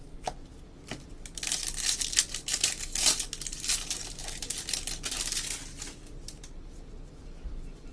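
A foil trading-card pack torn open by hand, the wrapper crinkling and crackling for about four seconds. A few light clicks of cards being handled come just before it.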